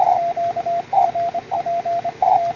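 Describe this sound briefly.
Morse code (CW) on 20 m from a Small Wonder Labs SW20 QRP transceiver: a single steady tone of about 700 Hz keyed in dots and dashes.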